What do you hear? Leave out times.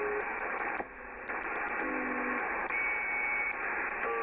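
Icom IC-M700 HF SSB receiver playing band static through its speaker as it is tuned across the 40 m and 20 m amateur bands.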